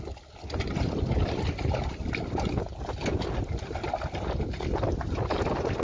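Wind buffeting the microphone, a rough, uneven low rumble.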